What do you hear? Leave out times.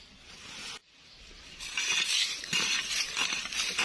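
Digging in loose sandy soil.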